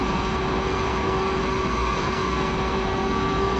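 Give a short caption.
2017 Honda CBR1000RR SP1's inline-four engine pulling hard at high revs in sixth gear, its note rising slowly as the bike accelerates from about 210 to 260 km/h. Heavy wind rush runs under the engine.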